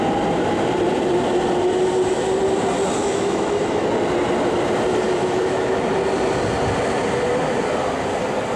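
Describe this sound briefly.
A JR Central 313 series electric train pulling out of the station.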